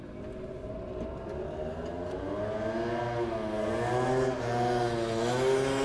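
Ambulance helicopter starting up: its engine and rotor sound grows steadily louder, with a pitched hum that sets in about two seconds in and wavers up and down as it builds.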